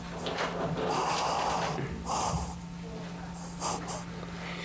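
A person's quiet breathing: a few short, hissing puffs of breath through the nose, over a steady low hum.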